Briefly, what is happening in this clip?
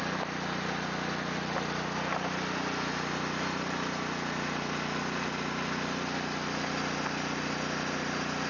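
A 1993 Sears Craftsman lawn tractor's 14 HP Kohler OHV single-cylinder engine running at a steady speed as the tractor drives over ice.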